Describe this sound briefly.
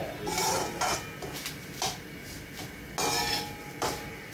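Perforated steel spatula scraping and knocking against a steel kadhai while stirring dry semolina as it roasts. The strokes come irregularly.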